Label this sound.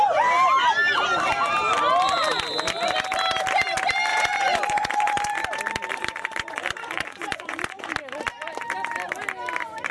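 crowd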